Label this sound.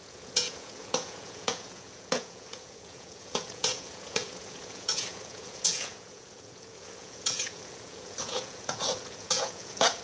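frying pan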